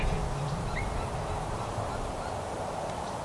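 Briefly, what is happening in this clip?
Campfire burning, with a steady hiss and low rumble.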